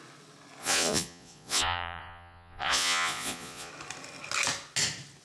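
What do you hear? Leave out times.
A fingerboard clacking against a wooden box and a hard tabletop as tricks are popped and land.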